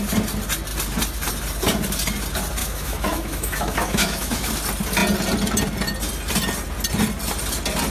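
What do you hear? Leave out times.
A Bunting stainless-steel separation conveyor running with a steady low motor hum. Shredded scrap metal clatters and clinks along the belt and falls past the high-intensity magnetic drum.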